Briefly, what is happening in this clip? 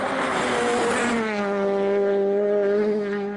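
R2 rally car engine at high revs, its pitch climbing through the gears as it approaches.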